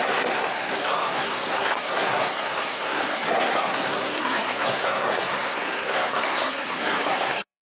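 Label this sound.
outdoor ambience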